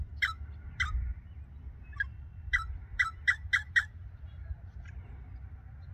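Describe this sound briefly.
A dark songbird perched on a bare sapling calling.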